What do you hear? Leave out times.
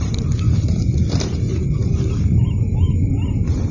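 Nylon bird net rustling and crinkling as it is handled, over a low rumble of handling noise.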